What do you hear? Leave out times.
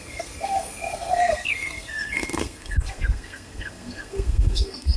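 Small birds chirping and calling, short high calls scattered all through.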